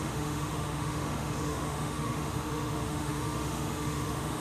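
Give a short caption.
Concrete mixer truck in a drive-through truck wash: a steady, unchanging engine drone with a constant hum over a hiss of spraying water.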